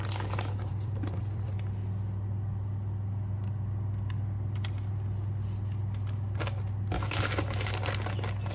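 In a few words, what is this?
cheese packaging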